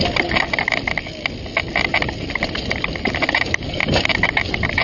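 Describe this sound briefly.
Mountain bike ridden fast down a dirt forest trail: tyres rumbling over the ground and the bike rattling over bumps, without a break.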